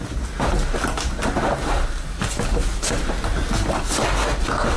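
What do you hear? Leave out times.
Handling noises as a large model-airplane wing is carried and lowered onto the fuselage: scattered knocks and clicks with bouts of rubbing and rustling.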